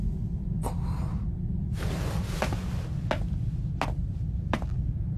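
Footsteps on a hard floor: six sharp steps at a slow, uneven walking pace over a steady low rumble of room ambience.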